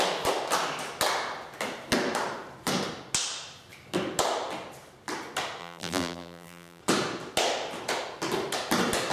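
Body percussion with no instruments: hand claps and foot taps and stamps in an irregular, improvised rhythm, each stroke echoing briefly. The strokes thin out and grow quieter about five and a half to six and a half seconds in, then pick up again.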